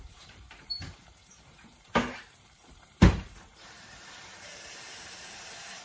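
Kitchen clatter: a few light clicks and two sharp knocks about a second apart, the second the loudest, then water running in a steady hiss for about two seconds as a cup of water is got ready for the pot.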